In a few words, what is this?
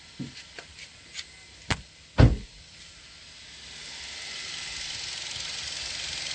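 car engine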